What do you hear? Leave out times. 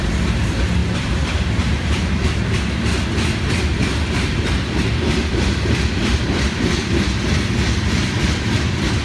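Freight cars of a Norfolk Southern manifest train rolling past: a steady heavy rumble of steel wheels on rail, with a rhythmic clicking of wheels over rail joints.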